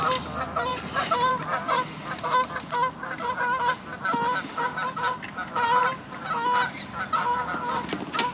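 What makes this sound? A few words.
goose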